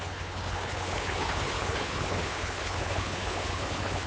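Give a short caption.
Sea waves washing onto a rocky shore.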